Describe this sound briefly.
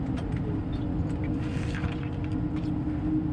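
An Airbus A220-300's Pratt & Whitney PW1500G geared turbofan engines running steadily, heard inside the cabin.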